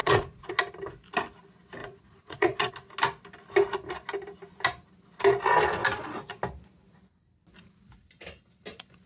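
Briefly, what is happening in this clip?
Metal parts of a Rayo Pony No. 21 lantern clicking and knocking together as it is handled and fitted during reassembly.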